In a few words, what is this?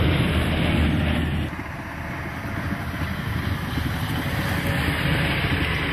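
tracked vehicle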